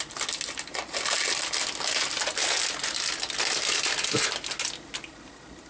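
Foil-lined cookie wrapper crinkling and crackling as it is opened and handled, dying away about four and a half seconds in.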